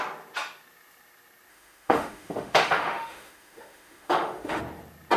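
Sheet-metal clunks and knocks from a Nissan Sentra's hood, its inner bracing cut away, as it is lowered shut and handled. There are about six sharp knocks, each fading over about half a second, and the louder ones come from about the middle on.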